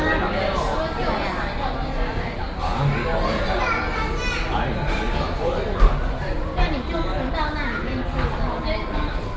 麥當勞-高雄新大勇店, Yancheng Dist., Kaohsiung City - In the fast food restaurant
In the fast food restaurant(McDonald's )